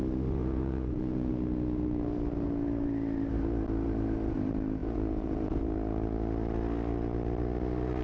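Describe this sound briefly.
Bajaj Rouser NS200's single-cylinder engine running through an aftermarket Villain muffler as the motorcycle is ridden.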